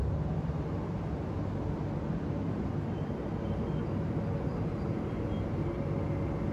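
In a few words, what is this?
metro train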